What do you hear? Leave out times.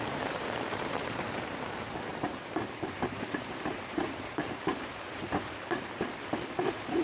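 Steady rain falling, with scattered sharp taps.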